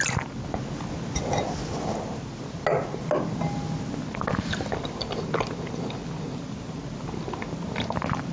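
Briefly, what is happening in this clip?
Eating sounds of drinkable konjac jelly, picked up close.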